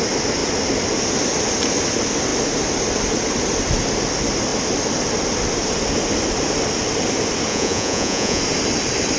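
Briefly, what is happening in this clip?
Waterfall and stream water rushing with a steady, unbroken noise.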